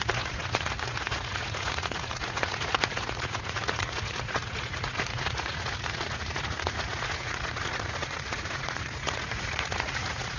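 Rain falling on a Big Agnes Copper Spur UL2 tent's rain fly, heard from inside the tent: a dense, even scatter of small drop ticks.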